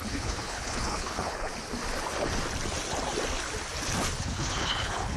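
Wind buffeting the microphone with a heavy rumble, over the wash of waves breaking on the shore.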